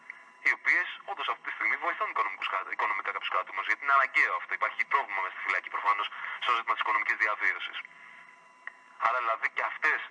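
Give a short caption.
Speech only: a man talking over a telephone line, with short pauses.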